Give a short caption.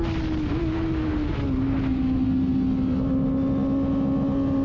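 Yamaha R6 600 cc inline-four sport bike engine running at high revs on track.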